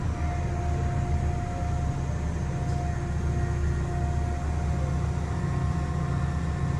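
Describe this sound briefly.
The Liebherr R 9300 mining excavator's diesel engine running, heard from inside its cab.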